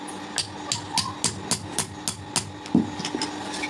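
Hammer blows on a handled forging tool held against red-hot steel on an anvil: a quick run of about eight metallic strikes at roughly four a second, then a heavier, duller blow about three seconds in and a few lighter taps.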